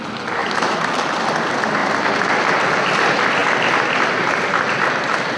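A crowd of people applauding, many hands clapping together, swelling about half a second in and thinning out near the end.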